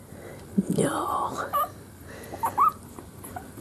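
Two-week-old miniature schnauzer puppies giving a few short, high squeaks, a couple of them close together near three seconds in.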